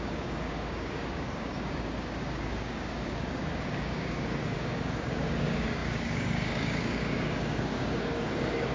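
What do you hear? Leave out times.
Heavy diesel machinery, an excavator and dump trucks, running steadily.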